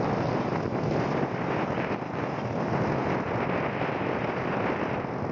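Wind rushing and buffeting over the phone's microphone while riding on a motorcycle, a steady rough noise with the ride's road and engine rumble underneath.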